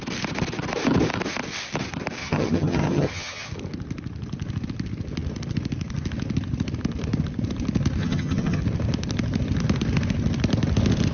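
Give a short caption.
Fireworks going off.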